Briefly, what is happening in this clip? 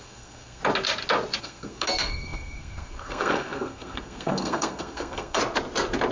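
Irregular metal clanks, rattles and scrapes from hands and tools working on the sheet-metal back of a clothes dryer, loosening the power-cord clamp and working the cord free.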